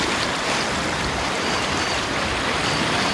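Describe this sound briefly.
Flooded creek rushing and churning through white-water rapids, a steady loud rush of water.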